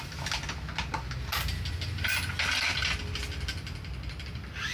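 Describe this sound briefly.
Badminton racket being strung on a stringing machine: irregular sharp metallic clicks and clacks from the string clamps and tension head as each string is pulled and clamped.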